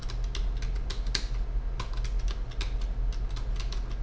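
Typing on a computer keyboard: a quick, uneven run of keystrokes entering a password, over a steady low hum.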